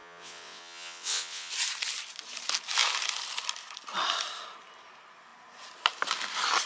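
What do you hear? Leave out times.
Soft black plastic nursery pot squeezed and worked off a seedling's root ball by gloved hands: crinkling and rustling in irregular bursts.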